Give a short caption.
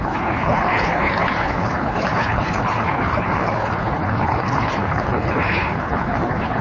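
White domestic geese giving a few calls.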